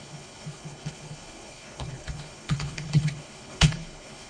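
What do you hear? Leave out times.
Typing on a computer keyboard: a few short runs of key presses.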